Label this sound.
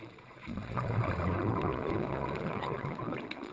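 scuba bubbles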